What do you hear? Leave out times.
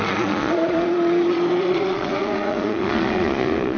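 IMSA prototype and GT race cars passing one after another at full racing pace, their engines repeatedly dropping in pitch and climbing again through gear changes.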